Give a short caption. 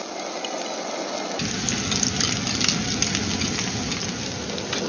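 Sliced garlic frying in oil in a frying pan, stirred with a spoon.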